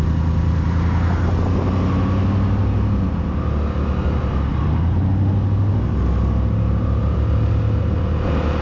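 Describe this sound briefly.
Honda Navi scooter's small single-cylinder engine running under way, its pitch rising and falling as it speeds up and slows, over a steady rush of road noise.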